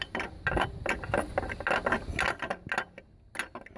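Irregular metallic clicks and clinks as a small metal pipe with a hose clamp is handled against the belt tensioner bracket of a 3.8-litre Ecotec V6. The clicks come in a busy run, then stop about three seconds in before one last click.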